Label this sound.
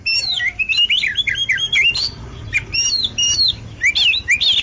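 magpie-robin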